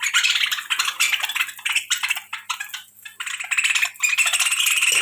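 A flock of budgerigars chattering: rapid, overlapping chirps and squawks that grow denser toward the end.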